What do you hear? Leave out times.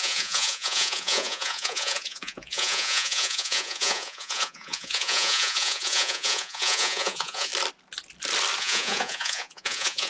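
Panini Mosaic football card pack wrappers crinkling and tearing as packs are ripped open one after another.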